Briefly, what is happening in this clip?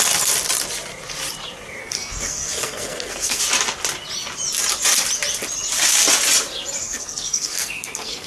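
Aerosol spray-paint can hissing in bursts as black paint is sprayed over a paper stencil.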